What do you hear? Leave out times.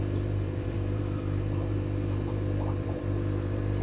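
Steady electrical mains hum from aquarium equipment: a strong low hum with several fainter steady tones above it, and a few faint scattered ticks.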